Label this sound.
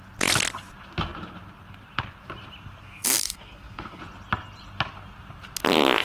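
fart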